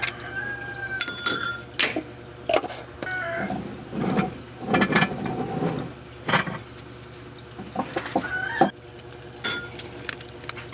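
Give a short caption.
A rooster crows and chickens cluck in the background while eggs are cracked and tapped into a ceramic bowl.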